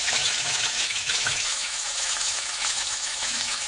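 Fish pieces shallow-frying in hot mustard oil in a kadai: a steady sizzle with many small pops and spits.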